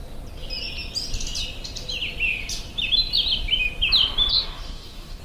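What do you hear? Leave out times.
Small birds chirping in quick, busy calls over a steady low background noise.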